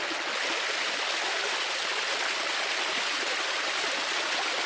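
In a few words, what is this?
water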